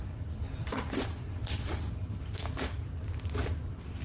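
Sticky, inflated jelly slime being folded and pressed by hand, giving about half a dozen sharp, irregular pops and crackles. It is sticky from too much vegetable glycerin.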